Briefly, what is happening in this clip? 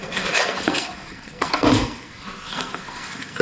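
Cardboard smartwatch box being opened by hand: faint rubbing and scraping as the lid comes off, with a few light taps.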